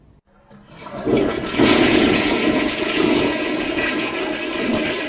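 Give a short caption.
Toilet flushing.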